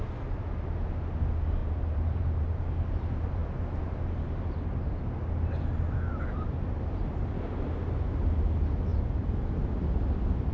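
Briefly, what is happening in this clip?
Car driving slowly in city traffic: a steady low rumble of engine and road noise, picked up by a camera mounted on the outside of the car's hood.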